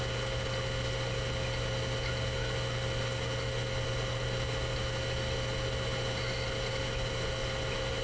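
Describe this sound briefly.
Steady low electrical hum with a constant hiss and no distinct events: room tone.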